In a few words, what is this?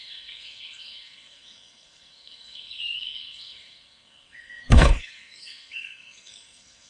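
plastic stakes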